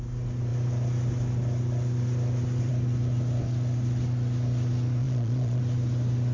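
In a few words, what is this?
boat engine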